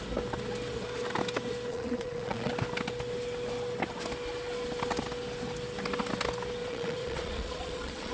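Irregular clicks and taps of a screwdriver and small screws as screws are taken out of an LED TV's plastic back cover and set down on the bench, over a steady hum.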